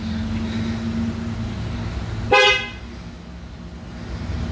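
2019 Mazda 3's horn giving one short chirp about two and a half seconds in: the lock confirmation from the key fob, pressed in an attempt to roll the windows up. A faint steady hum is heard under it.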